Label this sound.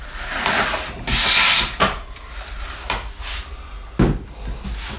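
hand plane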